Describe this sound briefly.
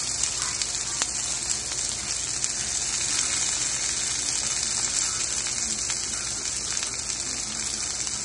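Burger patty and sliced onions frying in a skillet, making a steady high sizzle with a crackle of grease now and then.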